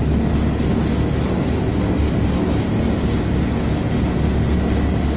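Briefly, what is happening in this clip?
A tugboat's diesel engines running steadily under way, a constant low drone heard inside the wheelhouse.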